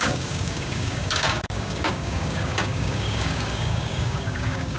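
A metal spatula scraping and clinking a few times on a perforated metal draining tray as deep-fried fish is moved onto it. Underneath is the steady low roar of the stall's burner and the sizzle of frying oil.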